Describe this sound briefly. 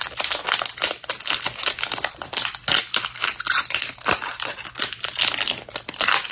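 Foil wrapper of a trading-card pack crinkling and crackling irregularly as hands work it and tear it open at the crimped seam.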